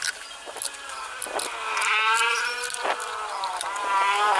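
An animal bleating twice, each a long wavering call of about a second, the first about one and a half seconds in and the second near the end. Under it, light clicks and taps of the plastic circular-saw housing being handled and fitted together.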